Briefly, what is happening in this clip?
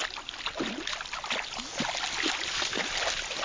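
A hooked trout splashing at the water's surface as it is played in to the landing net.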